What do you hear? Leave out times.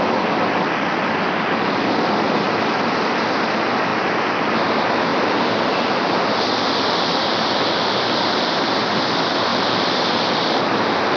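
Steelworks blast furnace noise.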